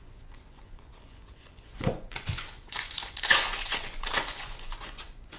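Wrapper of a football trading card pack being torn open and crinkled by hand: a few short rustles about two seconds in, then a longer burst of crinkling.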